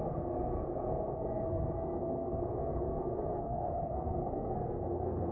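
Running sound of a JR East E233-7000 series electric train with Mitsubishi IGBT VVVF control, heard from inside the car: a steady rumble of wheels on rail with a couple of level, unchanging tones, running at an even speed.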